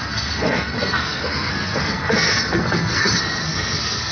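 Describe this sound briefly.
Freight train of lumber-loaded centerbeam flatcars rolling slowly past, with the steady rumble of the cars, wheels squealing and screeching on and off, and a few metallic clanks from the wheels and couplers.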